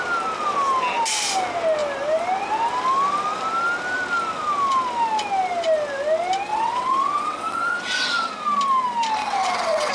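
Fire engine siren on a slow wail, rising and falling about once every four seconds over the truck's engine and road noise, with two short bursts of hiss.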